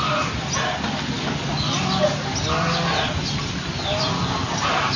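Chickens clucking in short repeated calls, with small birds chirping high above them.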